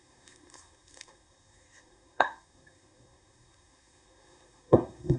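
Silicone spatula working soft cream cheese into a glass mixing bowl: faint soft scrapes, one sharp ringing clink of glass about two seconds in, and two dull knocks near the end.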